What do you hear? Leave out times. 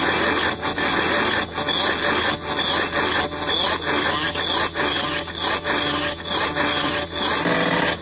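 A sampler playing a looped, scratchy lo-fi beat with a steady quick pulse.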